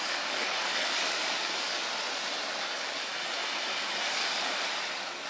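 Small lake waves breaking and washing onto a pebbly shore: a steady rushing hiss.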